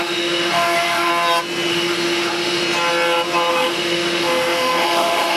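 Warrior jointer running with a steady hum while an ash board is fed by hand across its cutterhead. The cutting sound comes and goes in several stretches as the board passes over the knives.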